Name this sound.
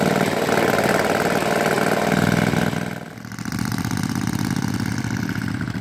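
model aircraft engine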